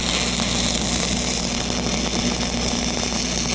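Steady crackle and hiss of an E6010 stick-electrode arc running a downhill root pass, with the current turned up to tie the puddle into the olet side where it had not fused. A steady low engine hum runs underneath.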